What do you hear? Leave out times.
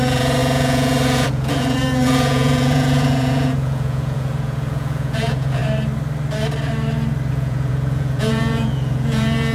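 Jeep Wrangler's engine running low and steady as it crawls over rock.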